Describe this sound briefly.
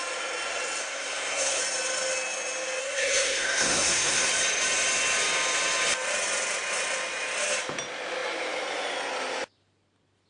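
A Makita metal-cutting chop saw running and cutting through steel.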